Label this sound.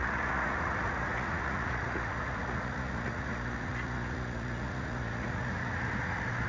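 hum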